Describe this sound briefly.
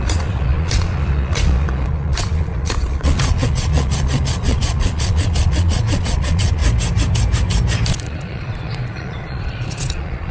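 Pine branches being chopped, cracked and broken off by hand: scattered sharp knocks and snaps.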